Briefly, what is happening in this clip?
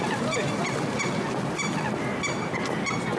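Birds calling on a pond.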